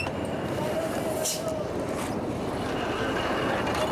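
Motorbike engine running steadily amid roadside traffic noise, with a brief hiss about one and a half seconds in.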